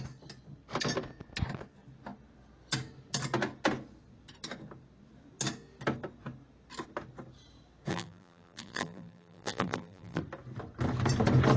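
A metal wrench clicking and knocking against the hub nut of a top-load washing machine's wash basket as the nut is worked loose to free the stuck basket. The sharp, irregular metallic clicks build to a longer, louder rattle near the end.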